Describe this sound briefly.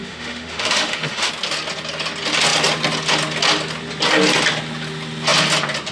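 Volvo wheeled compact excavator's diesel engine running steadily while its bucket scrapes and crunches through loose soil.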